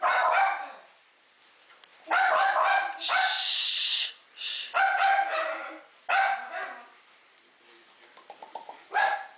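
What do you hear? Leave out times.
Dogs barking in quick runs of short, high yaps.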